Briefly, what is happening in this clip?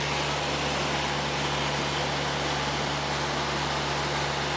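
A Cessna light aircraft's piston engine and propeller droning steadily in flight, heard from inside the cabin: a low, even hum under a broad rush of engine and air noise.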